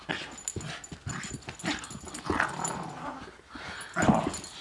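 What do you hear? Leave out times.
Beagle puppy vocalizing over and over in short, irregular calls, whines, yips and small growls, as it excitedly greets its owner.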